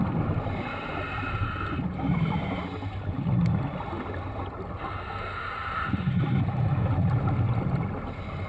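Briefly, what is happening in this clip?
Underwater scuba breathing through a full-face mask's regulator: a regulator hiss on each inhale.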